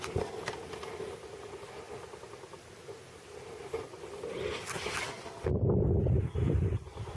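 Graphite pencil scratching on paper in short strokes, with a few light ticks. About five and a half seconds in, a loud low rumble of handling noise lasts about a second and a half.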